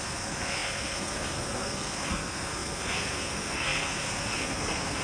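Distant steam locomotive chuffing as it approaches, soft exhaust beats about every three-quarters of a second growing louder, over a steady high hiss.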